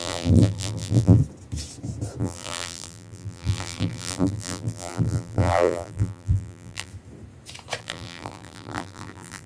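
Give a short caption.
Origami paper rustling and crackling as it is folded by hand and the creases are pressed flat, in short scattered rustles with quiet gaps between.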